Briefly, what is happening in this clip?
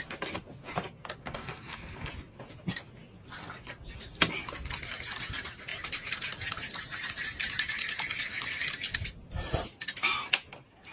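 Eating sounds: metal spoons clicking and scraping against glass cups of soup.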